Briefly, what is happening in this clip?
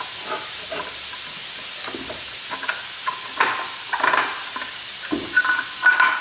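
Scattered light clicks and rattles as a compact spare tire is lowered on its under-floor cable hoist and handled, with the hoist cable and its retainer rattling against the wheel.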